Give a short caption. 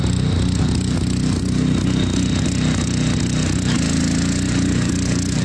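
Engine of a six-wheel Craftsman garden tractor running steadily under load as it climbs a hill, its note shifting a few times.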